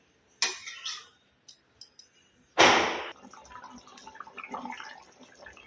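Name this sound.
spatula and pan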